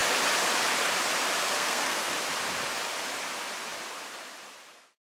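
Steady rush of a mountain stream. It fades gradually from about halfway and is gone shortly before the end.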